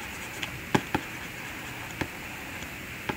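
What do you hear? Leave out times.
Wacom pen nib tapping and stroking on the screen of a Cintiq 21UX pen display while sketching.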